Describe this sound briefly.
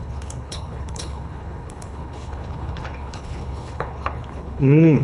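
Scattered light clicks and clinks of chopsticks and spoons against bowls and a metal pot during a meal.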